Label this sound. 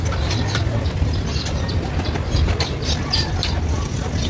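hammer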